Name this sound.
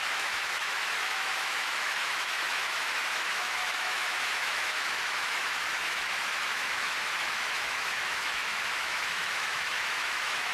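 audience applause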